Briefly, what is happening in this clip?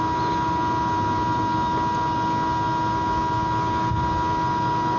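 Steady electrical hum with a high, even tone from the heating system's control box.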